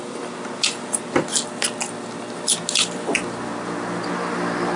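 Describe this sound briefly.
Close-miked chewing and biting: wet mouth clicks and smacks at an uneven pace as a person eats.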